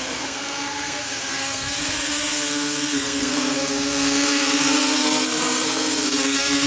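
DIY mini quadcopter's four small brushless motors and propellers buzzing in flight, with a thin high whine over the hum. The pitch wavers as the throttle changes, and the sound grows louder toward the end as the quad flies in close past the microphone.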